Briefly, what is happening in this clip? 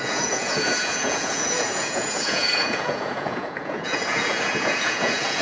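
Steel wheels of a long passenger train squealing on the rails as the coaches roll through the station tracks. A shifting set of high screeching tones rides over the rumble of the wheels and drops out briefly several times.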